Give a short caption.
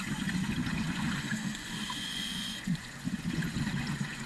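Scuba diver breathing through a regulator underwater.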